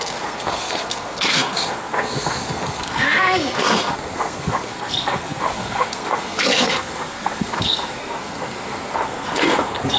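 A congested boxer coughing: four short, harsh coughs spaced about two and a half to three seconds apart, the sign of a respiratory infection.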